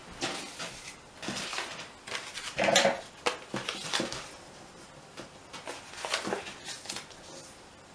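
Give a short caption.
A sheet of paper being folded and creased by hand: short, irregular rustles and crinkles with quiet gaps between, and a few sharper taps on the table.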